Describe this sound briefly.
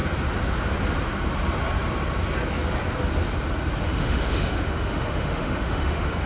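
Leyland Atlantean double-decker bus under way, its rear-mounted Leyland O.680 six-cylinder diesel running with a steady low rumble, along with road and body noise, heard from on board.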